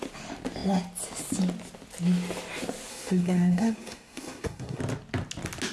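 A woman's voice making several short vocal sounds, each held on one pitch, with light clicks and rustles from a box being handled and a few sharp taps near the end.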